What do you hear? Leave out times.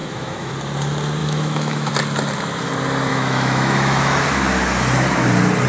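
Engine of a mud-covered 4x4 pickup truck running as it drives slowly along a dirt track, its pitch rising and falling and growing louder as it comes close, with a burst of crackling as it passes nearest.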